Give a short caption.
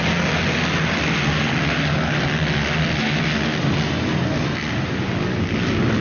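Several racing ATV quad engines running hard together, blending into one loud, steady engine drone.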